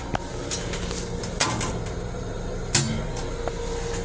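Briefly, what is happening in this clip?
Steady hum and rumble of a Long Island Rail Road M7 electric railcar, heard from inside its small enclosed restroom.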